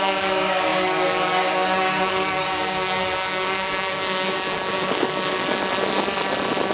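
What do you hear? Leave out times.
Tarot X8 octacopter's eight motors spinning DJI 1552 15-inch propellers in flight.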